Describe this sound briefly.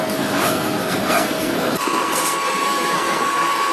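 Repeated hammer blows and metal clanks on the steel parts of an oil expeller machine being assembled, over the steady whine of running workshop machinery whose pitch shifts with each cut.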